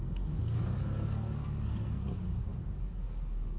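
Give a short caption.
Straight-six car engine with a valved exhaust running and revving, its pitch rising and falling several times.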